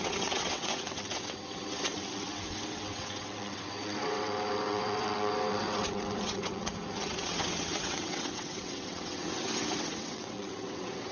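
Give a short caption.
Hoover WindTunnel upright vacuum cleaner running on carpet, sucking up a thick pile of dust and lint. A steady motor whine whose pitch shifts up and down, over rushing air that swells and fades.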